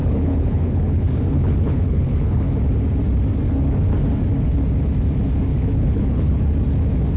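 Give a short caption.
Inside a local train carriage under way: a steady, loud low rumble of the running train.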